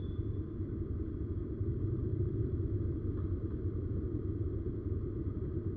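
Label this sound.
motorcycle engine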